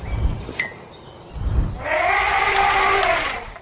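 Elephant trumpeting: one long call about two seconds in that rises and then falls in pitch, after a low rumble.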